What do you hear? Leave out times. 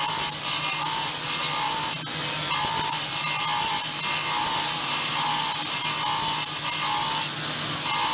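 Motor-driven grinding wheel shaping and smoothing a stone sphere pressed against it: a steady rasping grind with a bright hiss over the motor's low hum.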